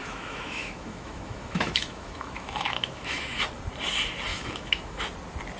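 Close-up biting and chewing of soy-sauce fried chicken: a run of short, crisp crunches and chewing sounds, busiest from about one and a half seconds in.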